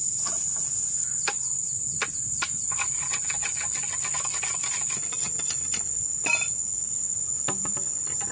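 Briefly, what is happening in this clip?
Bamboo pole being sawn by hand with a blade.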